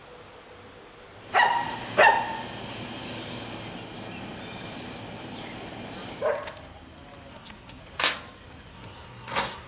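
Dogs barking: two sharp barks about one and a half seconds in, then a few fainter barks later, over a steady outdoor background.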